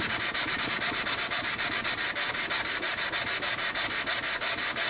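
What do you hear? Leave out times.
Stuart 10V model steam engine running smoothly on compressed air with its valve timing freshly set: a steady hiss of air with a rapid, even exhaust beat.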